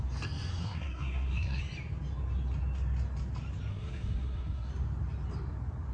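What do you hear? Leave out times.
Birds chirping now and then in the background over a steady low rumble.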